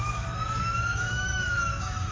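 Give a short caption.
Fire engine siren played back through computer speakers.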